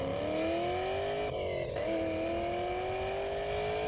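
Cammed Chevrolet Camaro SS V8 heard through its MBRP exhaust, accelerating hard with the pitch climbing steadily. A gear change briefly breaks it about one and a half seconds in, and then it climbs again.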